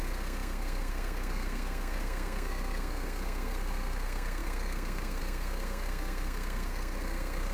cologne, mainzerstr, containerabholung
soundmap: köln/ nrw
einhängen und aufladen eines schuttcontainers, abfahrt des fahrzeuges nachmittags
project: social ambiences/ listen to the people - in & outdoor nearfield recordings
8 June 2008